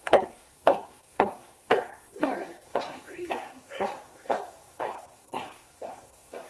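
Footsteps walking away, about two steps a second, each one a sharp knock that grows steadily fainter.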